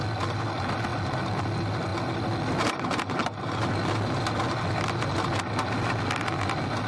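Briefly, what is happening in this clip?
Riding noise from a bicycle rolling downhill on a leaf-strewn dirt trail: a loud, constant low rumble of wind and tyre noise on the camera's microphone, broken by frequent irregular knocks and rattles as the bike goes over bumps.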